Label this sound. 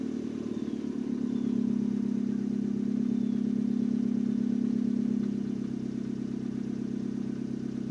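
car engine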